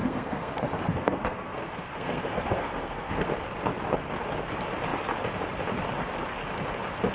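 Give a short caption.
Rockfall down a mountain face.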